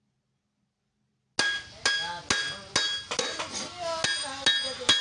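Hammer blows on a small bronze gong blank held on a steel anvil block: a steady run of strikes, about two and a half a second, each with a bright metallic ring. The hammering starts suddenly about one and a half seconds in, after silence.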